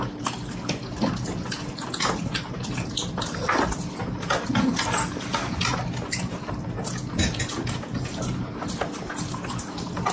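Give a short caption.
Close-up wet chewing, lip smacks and small clicks of people eating biryani and meat with their fingers, scattered and uneven, over a faint steady hum.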